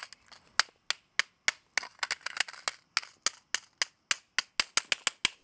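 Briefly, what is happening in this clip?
A metal wrench striking a laptop hard drive lying on pavement, over and over.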